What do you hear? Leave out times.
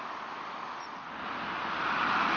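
A KTX high-speed train passing along the elevated line.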